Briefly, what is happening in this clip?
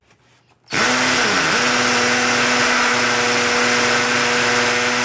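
Cordless power tools at work one after another. First a drill with a 3/8 inch bit runs in several short bursts.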